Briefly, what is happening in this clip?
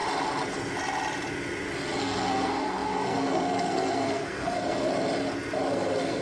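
Wood lathe running, with sandpaper held against a spinning tulip poplar spindle.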